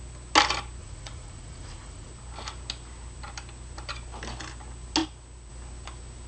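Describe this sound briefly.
Hard plastic toy-blaster parts clicking and knocking as they are handled and fitted together.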